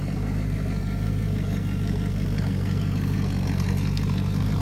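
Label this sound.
car engine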